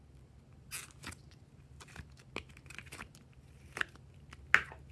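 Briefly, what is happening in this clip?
Soft, fibrous rainbow clay being pulled and torn apart by hand, giving scattered short tearing and crackling sounds with a few sharp clicks between long quiet gaps.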